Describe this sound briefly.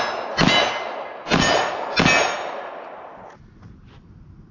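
Kimber K6s revolver firing a mixed load of .38 Special and .357 Magnum.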